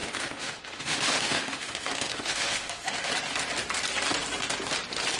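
Crumpled white packing paper rustling and crinkling in the hands as it is unwrapped from new champagne glasses.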